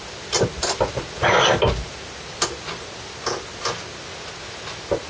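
Scattered small metal clicks and taps as parts are handled and set on a hand arbor press, with a louder clatter about one and a half seconds in.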